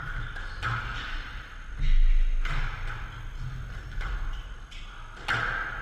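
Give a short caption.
Squash rally on a glass court.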